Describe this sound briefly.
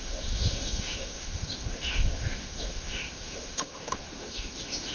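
Outdoor ambience.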